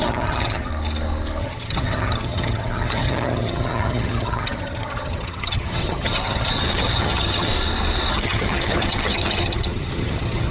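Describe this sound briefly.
Mountain bike ridden fast down a dirt trail, heard through a camera mounted on the front of the bike: wind rumbles on the microphone, and the bike and mount rattle and knock steadily over the bumps.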